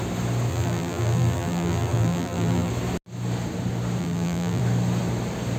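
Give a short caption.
A tour boat's engine running under way with a steady low drone that pulses evenly, over the rush of water along the hull and some wind.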